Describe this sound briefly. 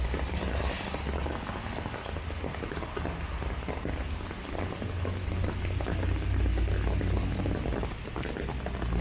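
Rain falling, with many small drops hitting wet ground and leaves in a dense, irregular clatter.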